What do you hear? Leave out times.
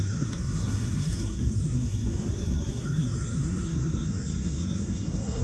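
Lakeside outdoor ambience: a steady low rumble under insects chirping in an even rhythm, with a high, steady insect drone.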